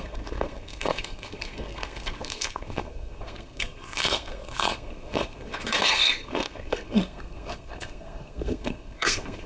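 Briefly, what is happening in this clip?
A person chewing and crunching mouthfuls of tam sua, a spicy salad of rice noodles, shrimp and raw vegetables, heard in close-up. Irregular crunches and wet chewing go on throughout.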